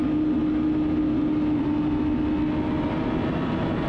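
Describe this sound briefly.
Several motorcycle engines running at once.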